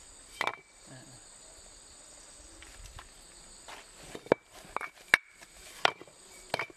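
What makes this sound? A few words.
tool tapping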